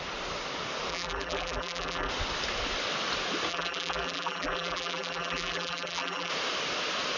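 Running water of a small forest stream: a steady rushing hiss, with a few faint clicks in it.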